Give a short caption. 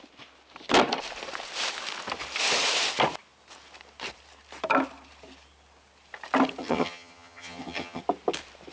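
Irregular wooden knocks and thuds.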